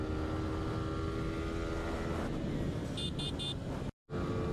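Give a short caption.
Yamaha R15 V4's 155 cc single-cylinder engine running at high revs at highway speed, its pitch climbing slowly and stepping down several times, over heavy wind and road noise.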